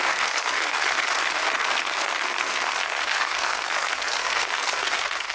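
Studio audience applauding, then quickly fading out near the end.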